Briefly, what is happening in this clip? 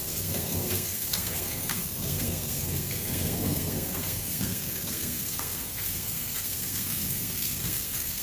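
Steady rain falling, an even hiss, with low thunder rumbling that swells and fades several times.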